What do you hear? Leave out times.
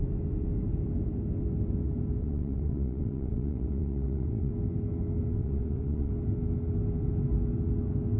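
Boeing 737-800's CFM56-7B turbofan engines at climb power after takeoff, heard inside the cabin beside the wing: a loud steady rumble with a few constant humming tones over it.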